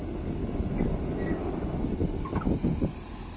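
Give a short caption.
JCB 3DX backhoe loader's diesel engine running under load as the hydraulic backhoe arm swings back and lowers the bucket into the soil.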